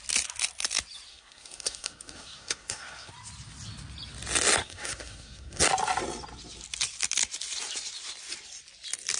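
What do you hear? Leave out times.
A knife chopping mallow stems on a wooden cutting board, a string of sharp knocks.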